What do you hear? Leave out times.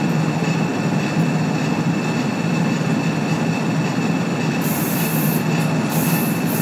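Onboard running sound of a Manyosen De7070 tram with nose-suspended (tsurikake) traction motors: a steady low hum of motors and wheels on rail.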